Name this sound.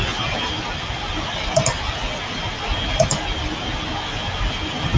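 computer click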